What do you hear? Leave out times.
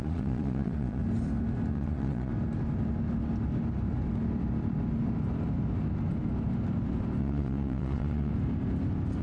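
Cabin sound of an Airbus A350-900 on its takeoff roll.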